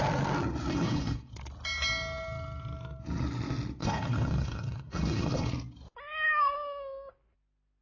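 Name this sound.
cat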